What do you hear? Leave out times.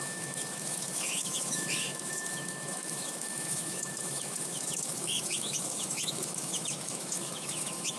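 American goldfinches feeding at tube feeders: short scattered chirps and wing flutters, mixed with many sharp little clicks and a few louder knocks.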